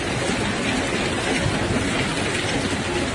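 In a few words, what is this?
rain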